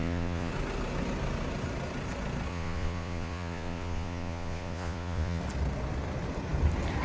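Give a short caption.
A steady low rumble of vehicle noise with a few faint ticks.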